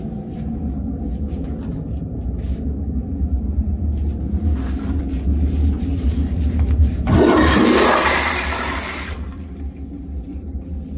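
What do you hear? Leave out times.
Wall-hung Toto toilet with a flushometer valve flushing.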